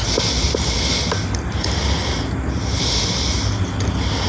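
A person breathing close to the microphone, each breath swelling and fading, with a few light clicks in the first two seconds.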